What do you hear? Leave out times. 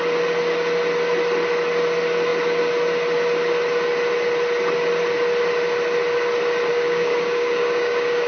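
A small motor or fan running steadily: an even whir and hiss with one constant tone that never changes.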